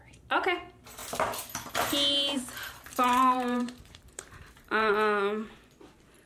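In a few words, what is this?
voice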